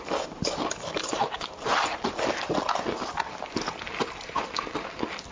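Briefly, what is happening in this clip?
Close-miked crunching and chewing of crumbly frozen ice eaten by the spoonful. It is a dense, continuous crackle, with two eaters' crunching layered together.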